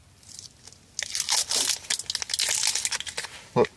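Thin plastic wrapper of a meat-stick dog treat being torn open and crinkled by hand, a dense run of tearing and crackling starting about a second in. A single short, lower thump follows near the end.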